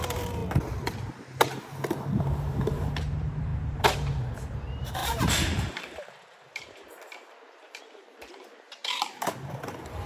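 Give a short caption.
Skateboard wheels rolling on hard ground.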